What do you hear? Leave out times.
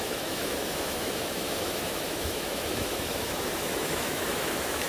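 Steady rush of a fast river.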